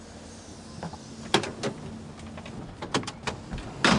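A few sharp clicks and knocks from a car that won't start, over a faint steady hum: one about one and a half seconds in, then a small cluster near the end, with no engine cranking or running.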